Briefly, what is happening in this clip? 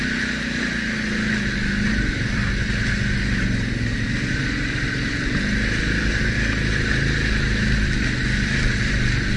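ATV engine running while riding a trail, its pitch rising and falling with the throttle, with a steady higher whine.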